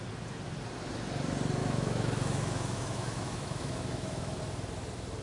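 A road vehicle passing by, its low engine and road rumble swelling to a peak about one and a half seconds in and then fading away.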